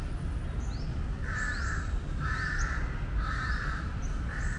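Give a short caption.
Birds calling in repeated runs of short calls, with quick, higher rising chirps among them, over a steady low rumble.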